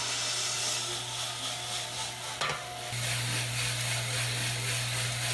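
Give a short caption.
Green coffee beans running out of a Joper drum roaster's hopper into the turning drum: a steady rushing hiss over the roaster's low motor hum.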